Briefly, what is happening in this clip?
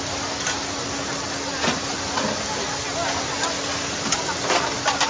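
Meat cutlets frying on a flat-top griddle, sizzling steadily, with scattered sharp clicks and scrapes of metal tongs turning the pieces.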